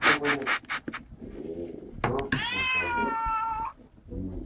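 Domestic cat: a few short harsh noisy bursts about a second long, then one long, slightly falling meow.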